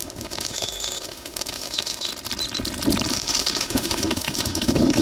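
Horse ridden at a walk along a dirt trail: faint hoof falls and tack creaks, heard from the saddle. Wind buffets the microphone, growing louder in the second half, and a short high whistle sounds about half a second in.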